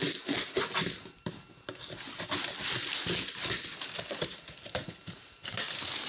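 A knife slitting the packing tape and cardboard of a shipping box, with irregular scraping, rustling and small knocks as the box is handled and turned over.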